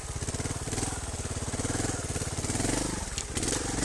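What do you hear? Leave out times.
Trials motorcycle engine working up a steep trail.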